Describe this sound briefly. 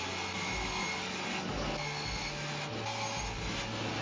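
Table saw cutting a sheet of board fed along the fence.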